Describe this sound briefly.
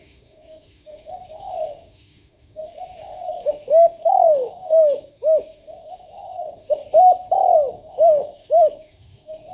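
A young spotted dove cooing continuously. Soft single coos run between four loud phrases of several quick notes each.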